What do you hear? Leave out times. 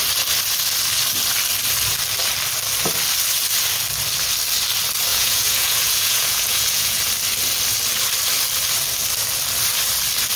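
Raw boneless chicken pieces sizzling in ghee in a nonstick wok, a steady frying hiss, while a silicone spatula stirs and turns them with light scrapes. The chicken is being seared until it changes from pink to white.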